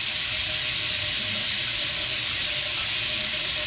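Steady hiss of water running, as from a tap left on in a bathroom sink, unchanging throughout.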